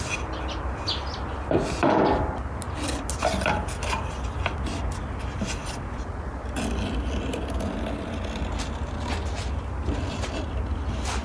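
A solid walnut plank set down on the lathe's metal bed with a sharp knock about one and a half seconds in, among lighter taps and handling clicks. Later, faint scratching as a pen marks the wood along a steel ruler.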